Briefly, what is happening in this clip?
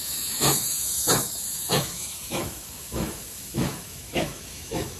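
Steam locomotive 3801 pulling away.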